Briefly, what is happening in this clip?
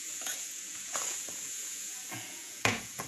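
Spoon knocking and scraping against a cooking pot as locrio, a rice dish, is scooped out.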